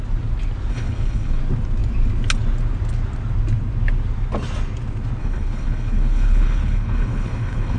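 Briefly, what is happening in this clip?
Steady road and engine rumble inside a moving car's cabin.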